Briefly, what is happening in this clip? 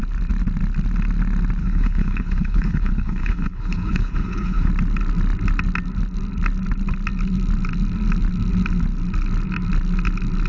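Steady wind rumble and road noise on a handlebar-mounted camera on a moving bicycle.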